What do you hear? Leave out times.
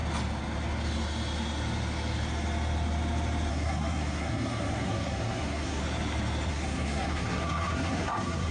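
CNG Autocar WXLL McNeilus front-loader garbage truck running while its Curotto Can arm dumps a roll-out cart.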